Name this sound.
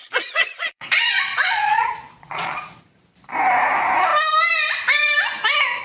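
dog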